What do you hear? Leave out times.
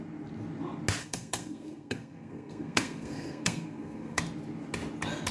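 Hard-boiled eggshell being cracked and picked off by hand: a run of small, sharp, irregular crackles and clicks over a steady low hum.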